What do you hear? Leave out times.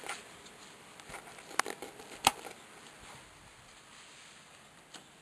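Scattered sharp clicks and knocks of things being handled while someone moves about.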